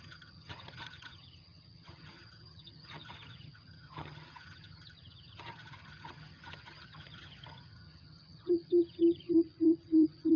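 Greater coucal giving its deep hooting call, a rapid, evenly spaced run of about three hoots a second that starts about eight and a half seconds in. Before it there are only faint high chirps and light clicks.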